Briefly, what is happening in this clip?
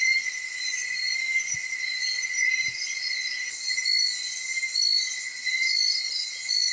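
A night chorus of crickets and other insects: one steady high trill.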